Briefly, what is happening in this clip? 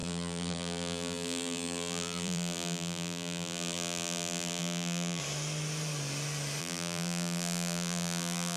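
Diesel engine of a Hot Farm pulling tractor running flat out under load as it drags the sled.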